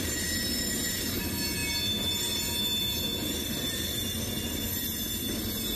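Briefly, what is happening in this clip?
Freight train of covered hoppers and tank cars rolling past with a steady, loud rumble of wheels on rail. High-pitched wheel squeal rides on top.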